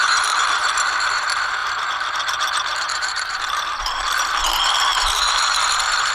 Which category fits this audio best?
Sound effects > Other